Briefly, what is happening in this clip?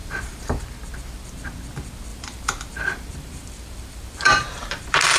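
Small metal hardware and an Allen wrench being handled at an aluminium plate: scattered light clicks and clinks.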